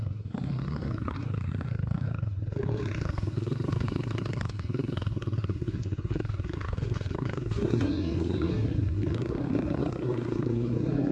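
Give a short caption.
Pit bike's small single-cylinder four-stroke engine running under way, revving up and down over and over as it is ridden.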